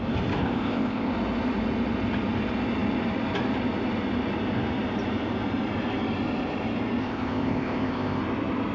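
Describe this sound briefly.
Lishide crawler excavator's diesel engine running steadily under load, a continuous loud drone while it digs and loads soil into a dump truck.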